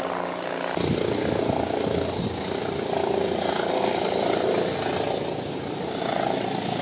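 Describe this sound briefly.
Helicopter flying past and overhead, its rotor and engine making a steady drone.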